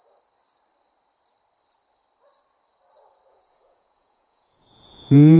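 Crickets chirring faintly and steadily in the night. About five seconds in, a loud held note of even pitch begins.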